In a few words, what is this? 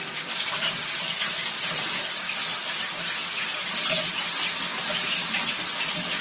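water tap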